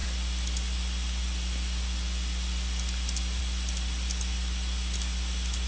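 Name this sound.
computer mouse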